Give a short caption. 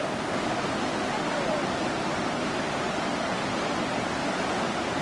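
Steady roar of a cascading waterfall, water rushing over rock ledges.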